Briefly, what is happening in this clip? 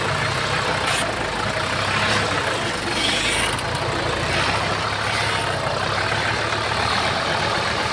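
Diesel engines of heavy earthmoving machinery running steadily, with scattered clanks and knocks.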